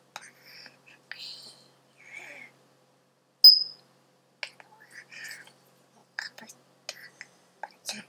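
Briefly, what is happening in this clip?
Breathy mouth sounds, lip smacks and hand taps of a person signing in ASL, scattered short clicks and puffs with no spoken words.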